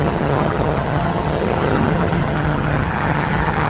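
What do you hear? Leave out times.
Road traffic heard from a moving bicycle, with wind buffeting the camera microphone throughout and car engines running close by.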